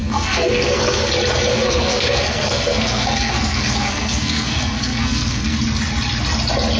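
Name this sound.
running water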